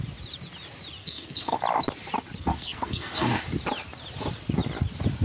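Newly hatched local chicks peeping rapidly and repeatedly in high, short cheeps, with the mother hen clucking low among them. A single sharp click sounds about two seconds in.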